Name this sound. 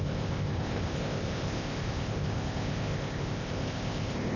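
ocean waves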